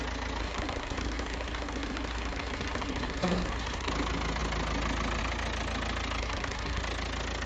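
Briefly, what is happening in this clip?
Ford 5000 tractor engine running steadily as the tractor is driven slowly.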